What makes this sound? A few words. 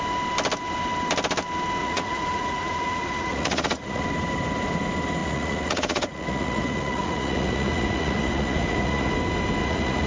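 rifle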